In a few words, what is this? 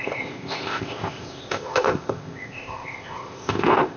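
wooden pallet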